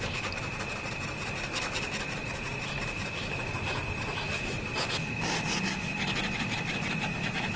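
Fine-tip ink pen scratching on sketchbook paper in quick, repeated hatching strokes, faint, with a thin steady high tone in the background.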